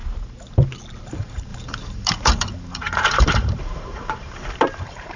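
Scattered knocks and clicks on a bass boat's deck as anglers cast, with a short rush of noise about three seconds in.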